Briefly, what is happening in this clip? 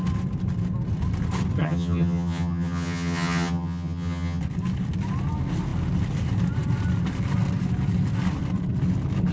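Inside a moving petrol car on a wet road: a steady low drone of engine and tyres in the cabin.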